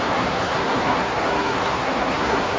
雞母嶺街6-7號, Gongliao Dist., New Taipei City - Stream sound
Stream sound
Zoom H2n MS+XY
Jimuling Street, 6-7號號